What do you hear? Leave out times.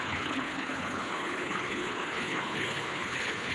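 Diesel engines of a Landini four-wheel-drive tractor and a dump truck working in deep mud, revving up and down again and again.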